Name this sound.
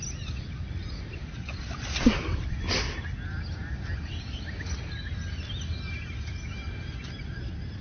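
macaw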